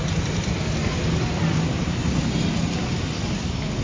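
Street noise of a busy market lane: a motorcycle engine running close by, mixed with other traffic and a murmur of voices.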